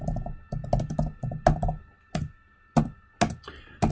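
Typing on a computer keyboard: a quick, irregular run of key clicks with a few sharper, louder strikes among them.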